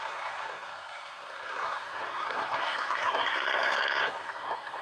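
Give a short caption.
Wind rushing over the microphone with road noise while riding a motorcycle on a city street.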